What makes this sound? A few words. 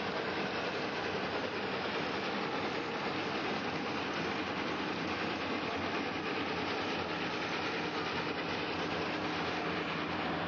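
steam engine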